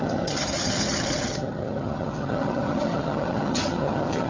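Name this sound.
welder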